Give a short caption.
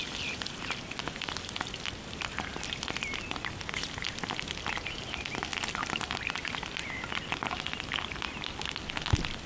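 Whole potatoes frying in oil in a cast-iron pan.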